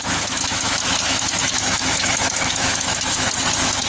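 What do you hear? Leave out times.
Tractor's diesel engine running steadily at a constant speed, turning a tubewell pump through its PTO shaft and flywheel, with water pouring from the pump's outlet pipe.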